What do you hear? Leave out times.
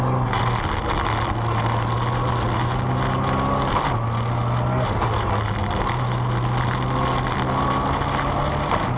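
Rally car engine heard from inside the cockpit at stage speed.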